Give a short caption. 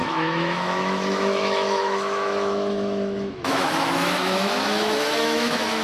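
Hyundai Genesis Coupe drift cars sliding through corners: engines revving up and down over and over, with tyres squealing and skidding. Several passes are cut together, so the sound changes abruptly a few times.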